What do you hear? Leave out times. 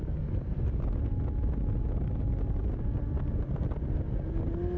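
McLaren Senna's twin-turbo V8 pulling up through the revs several times, with sudden drops in pitch at the upshifts. Heavy wind buffeting on the exterior-mounted microphone runs underneath.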